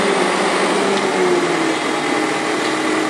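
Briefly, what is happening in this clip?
Tractor with a towed grape harvester running steadily at high speed with a held whine.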